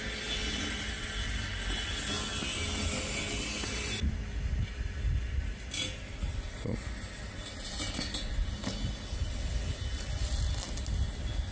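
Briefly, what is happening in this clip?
Ambrogio robotic lawn mower running across the grass: a faint steady machine hum.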